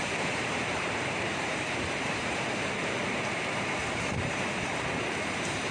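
Steady rushing background noise with no voices, and a single faint low knock about four and a half seconds in.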